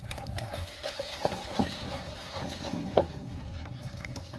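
Water splashing and lapping in the shallows of a river, with a few short, sharper splashes.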